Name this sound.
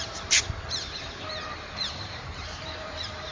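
bird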